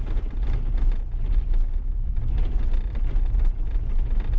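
Car driving over a rough dirt track: a steady low rumble with frequent small rattles and knocks.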